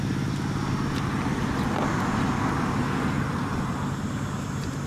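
A motor vehicle's engine running steadily, swelling and then fading over the middle of the stretch as if passing by, with one sharp knock about two seconds in.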